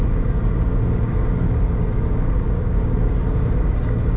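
An old Nissan Patrol 4WD cruising at highway speed, heard from inside the cabin as a steady drone of engine and road rumble.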